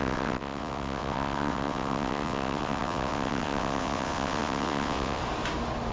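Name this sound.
train station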